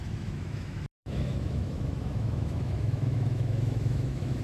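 Street traffic: motorcycle engines running and passing close by, a steady low hum. The sound drops out completely for a moment about a second in.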